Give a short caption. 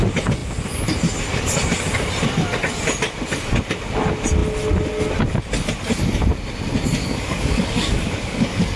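Passenger train running at speed, heard from the open doorway of a coach: wheels clattering over the rails with a steady rush of wind and running noise, and a few brief tones now and then.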